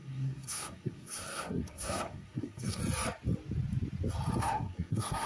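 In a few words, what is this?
scraper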